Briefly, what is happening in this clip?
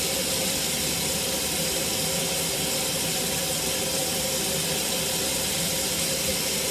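Kitchen tap running steadily into a stainless-steel sink, the stream splashing in the basin.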